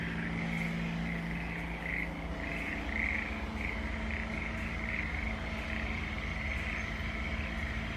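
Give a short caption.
Chorus of frogs calling from flooded rice paddies, a steady stream of pulsing calls over a low steady hum.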